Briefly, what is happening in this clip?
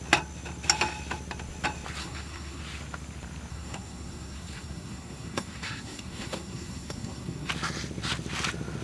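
Folding metal camp table being set up.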